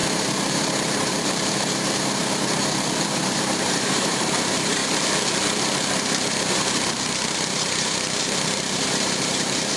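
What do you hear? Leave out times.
Small gasoline engine of a Kemp shredder-chipper running steadily at working speed while brush and leaves are fed into its hopper.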